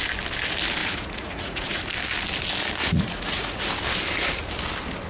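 Crinkling of cling film being handled and peeled away, with a single soft thump about three seconds in as the ball of scone dough is set down on the floured counter.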